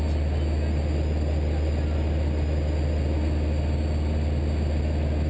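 Socata TB9 Tampico's four-cylinder Lycoming piston engine and propeller running steadily in cruise, heard from inside the cabin.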